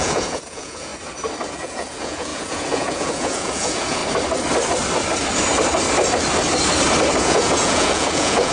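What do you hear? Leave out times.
Long train of steel coal hopper wagons rolling past on a curve, wheels clattering steadily over the rails. A very high-pitched wheel squeal comes and goes several times.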